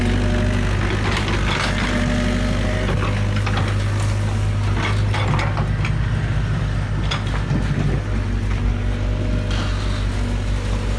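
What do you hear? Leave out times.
Excavator's diesel engine running steadily while the bucket digs into mud and debris.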